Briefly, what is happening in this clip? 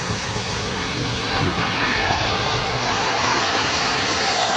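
Jet airliner on short final.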